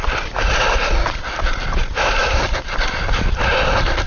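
A runner's footsteps at an easy jogging pace, about three strides a second, with his breathing over a low rumble from the moving camera.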